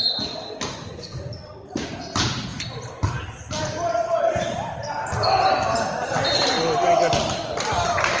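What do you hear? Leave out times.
Indoor volleyball play on a hardwood gym floor: the ball is struck and bounces again and again, sharp slaps and thuds with players' shouts and calls between them, all echoing in the large hall.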